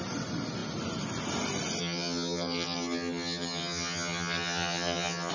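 A small engine of a children's mini dirt bike running steadily, against a busy outdoor background.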